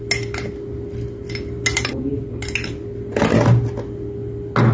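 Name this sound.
spoon and bowl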